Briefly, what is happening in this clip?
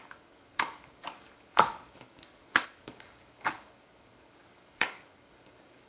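Red slime being poked, stretched and squeezed by hand, giving a string of sharp, sticky pops and clicks at irregular intervals.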